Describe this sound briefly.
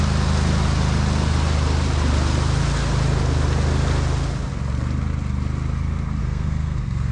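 Argo amphibious ATV's engine running steadily while it drives along a muddy trail, a low drone under a loud rushing noise.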